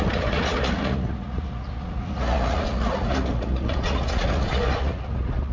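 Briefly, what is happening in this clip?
Volvo EC55D midi excavator's diesel engine running steadily while the machine tracks and works its boom.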